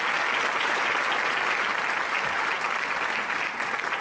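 Audience applauding, slowly dying down towards the end.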